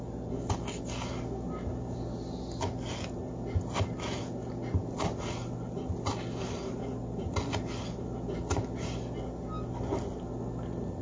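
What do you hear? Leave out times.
Small kitchen knife dicing tomatoes on a wooden cutting board: irregular sharp taps of the blade striking the board, about a dozen in all.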